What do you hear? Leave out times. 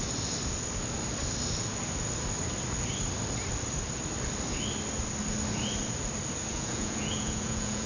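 Steady, high-pitched drone of an insect chorus, unbroken throughout.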